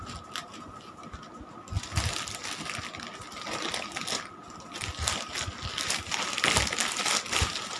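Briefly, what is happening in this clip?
Plastic packaging crinkling and rustling as a plastic courier mailer and a bubble-wrap pouch are handled and slit open, with scattered small taps and clicks.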